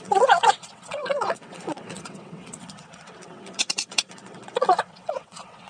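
A cat meowing softly several times in short calls, with a few sharp clinks of tableware about two-thirds of the way through.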